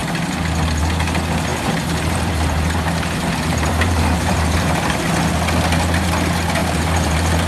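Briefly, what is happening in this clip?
Kubota crawler combine harvester running as it cuts ripe rice, a steady heavy engine drone with a low pulsing throb.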